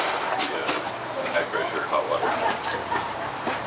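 Indistinct voices of people talking in the background, with scattered sharp knocks and clacks from work equipment being handled, about half a dozen over the few seconds.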